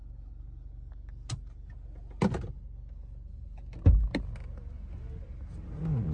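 Several sharp knocks and bumps from a handheld camera being moved around a car's cabin, the loudest about three and a half seconds in, over a steady low hum. Near the end there is a brief low sound that wavers in pitch.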